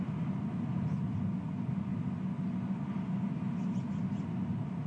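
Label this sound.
ambient rumble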